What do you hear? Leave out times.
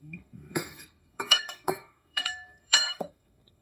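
Metal cutlery clinking and scraping against a plate while eating.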